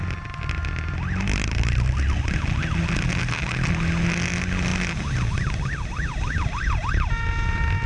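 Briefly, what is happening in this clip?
Police motorcycle engine revving up and down through the gears at speed over steady wind rush, with a two-tone siren sounding on and off.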